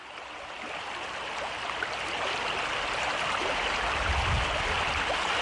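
Rushing river water fading in and growing steadily louder, with a low rumble about four seconds in.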